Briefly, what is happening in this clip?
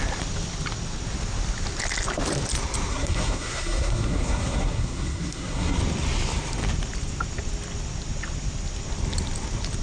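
A steady low rumble of wind and water around a kayak.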